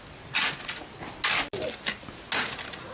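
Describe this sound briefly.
A steel hoe scraping and chopping into a heap of sand, gravel and cement as it is mixed for concrete.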